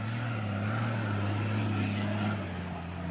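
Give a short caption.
Off-road SUV's engine working hard under load as it drives through deep loose sand.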